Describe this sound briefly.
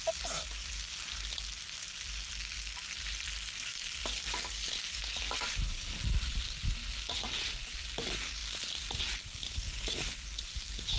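Frog pieces, chilies and curry paste stir-frying in a large metal wok: a steady sizzle, with frequent sharp scrapes and clinks of a metal spatula against the pan.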